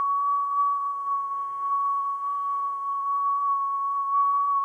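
A person whistling while breathing in through pursed lips: one long whistle held steady on a single pitch, with a breathy hiss beneath it.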